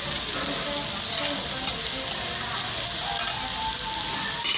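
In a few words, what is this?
sizzling meat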